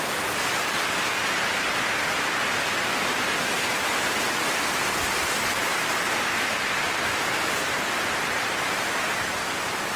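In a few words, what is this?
noise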